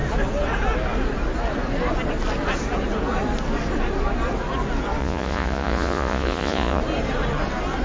Leuschnerdamm, Engelbecken - people celebrating 25 years of german unity
Berlin, Kreuzberg, former Berlin Wall area, lots of people celebrating 25y of German Unity
(Sony PCM D50, DPA4060)